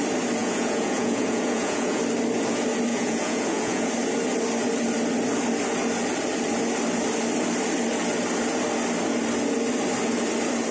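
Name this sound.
corn sheller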